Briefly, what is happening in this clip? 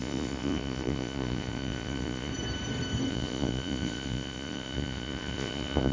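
Electric multiple-unit trains moving through the station.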